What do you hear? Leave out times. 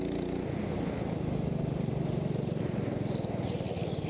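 Rental go-kart's small engine heard from on board at race pace: its pitch climbs along each straight and drops back when the driver lifts off for a corner, several times over.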